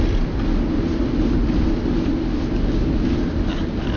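Steady rushing wind noise over the microphone of a camera carried by a moving rider, heavy in the low end, with no distinct events.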